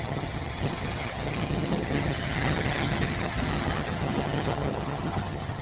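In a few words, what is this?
sea waves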